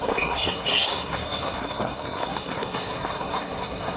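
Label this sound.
ambience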